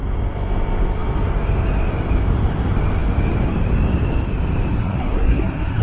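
Honda PCX 160 scooter's single-cylinder engine pulling at full throttle, nearly buried under heavy wind rumble on the microphone at speed. A faint whine climbs slowly in pitch as the scooter gathers speed.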